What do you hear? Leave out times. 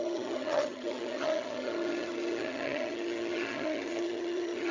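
Electric stick blender running in a plastic beaker, blending the thin soya-milk base for vegan mayonnaise. The motor's whine wavers up and down in pitch as the blade works through the liquid.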